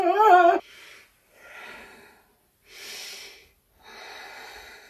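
A man's high, wavering wail that breaks off about a second in, followed by four faint breaths.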